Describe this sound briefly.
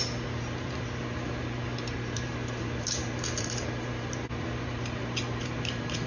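Metal garlic press crushing a garlic clove, with a few isolated clicks of its handles.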